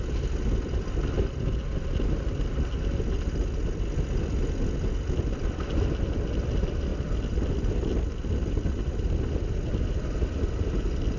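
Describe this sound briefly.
Open three-wheeled cyclecar driving along, heard from its cockpit: the engine runs steadily under way with a dense, low rush of wind and road noise over it.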